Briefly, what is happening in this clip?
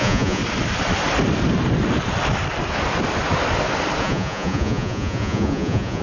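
Strong wind buffeting the microphone over the rush of a rough sea, with waves breaking and surging.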